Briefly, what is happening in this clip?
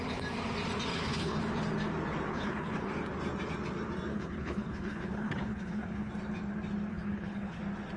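Road traffic: a steady engine hum.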